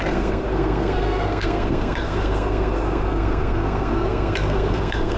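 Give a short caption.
A wooden rolling pin knocking and clicking on a plastic cutting board as dough is rolled out into a round, over a steady background hum.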